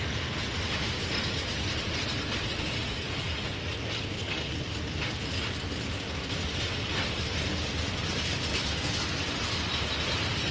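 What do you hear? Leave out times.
Freight train of four-axle Fals hopper wagons rolling past close by, its wheels clattering over the rails with many short clicks.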